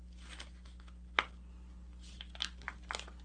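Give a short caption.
A sheet of paper being folded and creased by hand on a tabletop: a handful of short, sharp crinkles and rustles spread through, the edge pulled in to a centre crease and pressed flat.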